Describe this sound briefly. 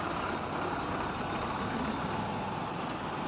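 Heavy traffic crawling in a jam: the diesel engines of trucks and a bus run close by over dense road noise.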